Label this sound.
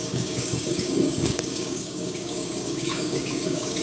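water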